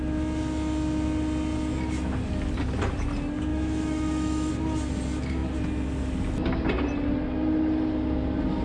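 13-ton excavator's diesel engine running under load with a steady hydraulic whine that swells and eases as the arm works, and a few sharp knocks as the bucket presses into the soil heap.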